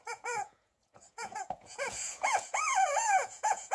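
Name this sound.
squeaky toy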